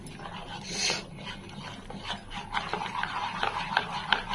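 Thick gram-flour batter being stirred and beaten in a bowl: a quick run of scraping and clicking strokes that grows busier about halfway through.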